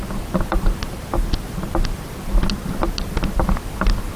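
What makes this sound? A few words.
clicks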